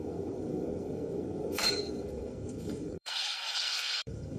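One sharp hammer blow on metal, with a short high ring, marking a Dana 35 axle's differential bearing cap, about two seconds in. There is a steady low background throughout and a brief hiss near the end.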